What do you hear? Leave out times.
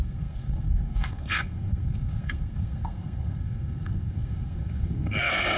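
A few faint clicks as buttons on a Labradar radar chronograph are pressed by hand.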